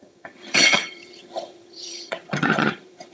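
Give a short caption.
Pots, pans and cutlery clattering: a few light clinks.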